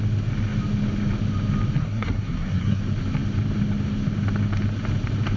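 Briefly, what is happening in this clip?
Unimog 404's petrol straight-six engine running steadily under way, heard from inside the cab, with scattered light clicks.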